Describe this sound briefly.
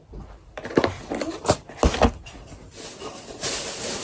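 Plastic packaging crinkling and rustling, with several sharp knocks and clatters as things, among them a plastic takeout container, are set down on a desk.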